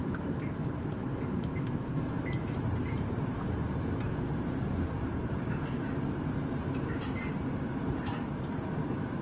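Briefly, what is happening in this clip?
A metal spoon clinking repeatedly against ceramic bowls as seasoning is spooned into a row of bowls, over a steady low rumble.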